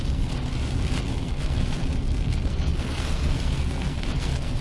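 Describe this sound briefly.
Rain falling on a moving car's windshield and body, over steady low road and tyre rumble, heard inside the cabin.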